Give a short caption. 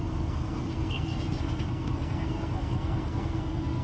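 An engine running steadily at constant speed close by, with a low hum, and faint voices underneath.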